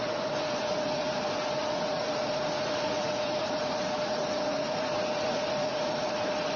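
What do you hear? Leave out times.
Electrolux Precision bagless upright vacuum cleaner running steadily with its hose and wand in use: a constant rush of air with a steady high whine over it.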